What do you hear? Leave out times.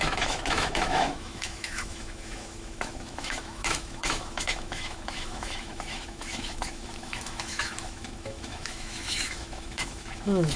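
A utensil stirring a thick, sticky mix of melted white chocolate and peanut butter in a glass double-boiler bowl, with frequent light clicks and scrapes against the glass.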